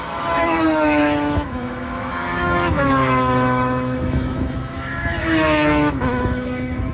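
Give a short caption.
Race cars passing at speed one after another, about seven loud pass-bys. Each engine note rises as the car approaches and drops in pitch as it goes past.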